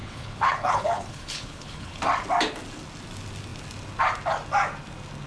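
A dog barking in short runs of two or three barks, about every two seconds.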